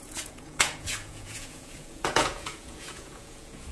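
A few sharp clinks and knocks of a frying pan and kitchen utensils, the loudest about half a second in and another about two seconds in.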